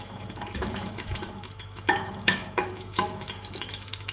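Wooden spoon stirring in a stainless steel pot as a lump of smen melts into oil, with a light sizzle and a few sharper knocks of the spoon against the pot from about two seconds in.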